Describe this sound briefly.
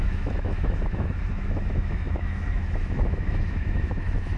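Strong wind buffeting the microphone over the steady drone of a harbour tug's diesel engine, with a high whine held throughout.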